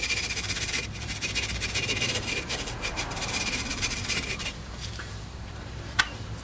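Hand wire brush scrubbing rust and corrosion off a steel drum-brake backing plate at the wheel cylinder mounting surface, in quick rasping strokes. The scrubbing stops about four and a half seconds in, and a single click follows near the end.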